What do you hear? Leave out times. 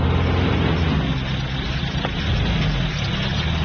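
A motor vehicle's engine running steadily with road noise.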